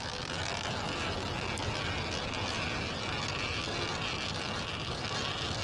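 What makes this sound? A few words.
rolling coin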